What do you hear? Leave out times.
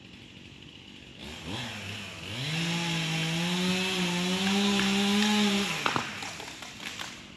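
Two-stroke chainsaw revving briefly.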